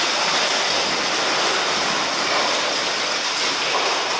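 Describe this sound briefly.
Steady rushing and lapping of disturbed water in an indoor swimming pool.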